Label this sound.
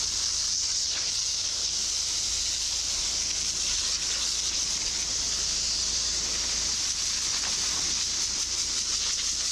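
drain jetter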